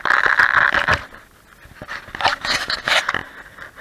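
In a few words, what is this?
grass rustling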